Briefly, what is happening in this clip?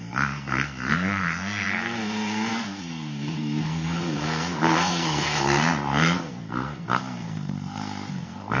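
Motocross dirt bike engine revving hard and shutting off again and again, its pitch climbing and dropping as the rider accelerates and brakes around the track.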